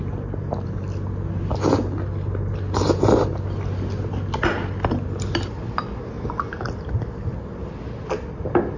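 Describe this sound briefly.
Eating sounds.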